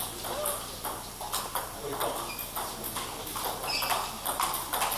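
Light, irregular clicks of celluloid table tennis balls striking tables and bats, several rallies on different tables overlapping in a large sports hall.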